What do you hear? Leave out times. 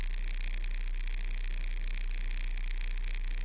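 Kenworth truck's diesel engine idling, a steady unchanging drone, heard through a camera mounted on the outside of the cab.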